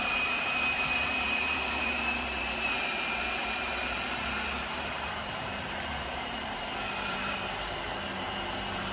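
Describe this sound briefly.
Electric drive motors and gearing of a radio-controlled model tractor or dozer whining as it works.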